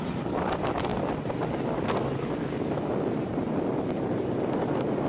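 Wind rushing over the microphone on a moving motorbike, mixed with the bike's engine and road noise, with a few sharp crackles of wind buffeting.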